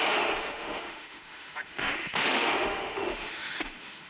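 Two rifle shots on an old film soundtrack: one at the start and a second a little over two seconds in. Each is a sharp report that trails off over about a second.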